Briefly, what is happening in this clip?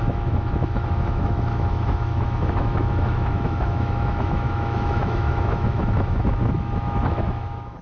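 Motorboat engine running at a steady speed under way, with heavy wind buffeting the microphone.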